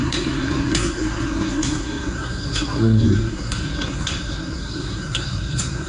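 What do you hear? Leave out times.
Close-up eating sounds of roasted chicken wings being eaten by hand: irregular small wet clicks and smacks from chewing and the lips.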